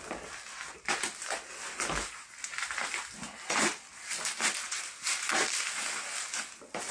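Plastic packing wrap and bubble wrap crinkling and rustling as it is pulled and unwound by hand, in irregular crackles, the sharpest about five and a half seconds in.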